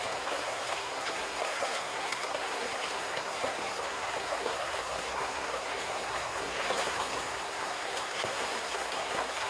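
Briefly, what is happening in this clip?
Shallow rocky stream running steadily over stones, with a few small splashes as hands work in the water.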